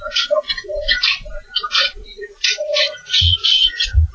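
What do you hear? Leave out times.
Small metal parts of a vape mod clicking and clinking together as they are handled and fitted by hand.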